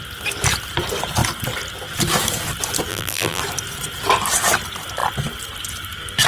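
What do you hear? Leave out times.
Wooden chopsticks mixing raw frog pieces in a wet chili, garlic and sauce marinade in a metal pot: irregular wet squelches with sharp clicks of the chopsticks against the pot.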